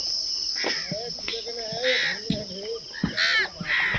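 A steady high-pitched insect drone, like crickets, with crows cawing twice, about two seconds in and again near the end.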